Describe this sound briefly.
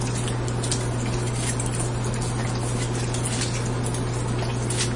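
Boxer dog biting and chewing a wedge of watermelon: wet, irregular crunching and smacking clicks over a steady low hum.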